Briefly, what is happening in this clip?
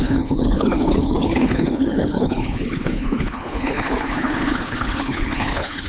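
Electric mountain bike riding down a dirt enduro trail.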